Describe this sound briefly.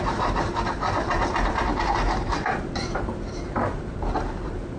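A knife sawing through a toasted, griddled sandwich on a wooden cutting board.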